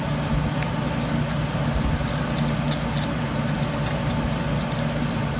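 Light scratching and ticking of a small metal pick scraping casting sand off a freshly cast silver bullet, over a steady low hum.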